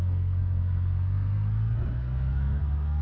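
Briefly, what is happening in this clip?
Motorcycle on the move: a low engine drone with wind rushing past, the engine note rising and dropping several times as it changes speed.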